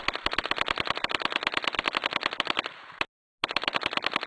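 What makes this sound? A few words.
machine gun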